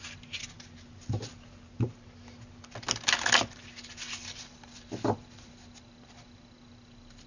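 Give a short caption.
A deck of tarot cards being shuffled by hand.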